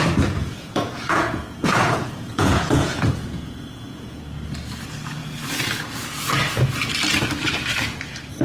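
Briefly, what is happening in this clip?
Dishwashing at a stainless steel kitchen sink: light knocks and rustles of rubber gloves being pulled on.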